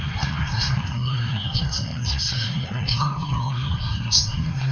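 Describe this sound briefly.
Several birds chirping and calling.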